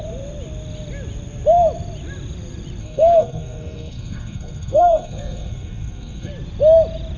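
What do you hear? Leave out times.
Animal calls.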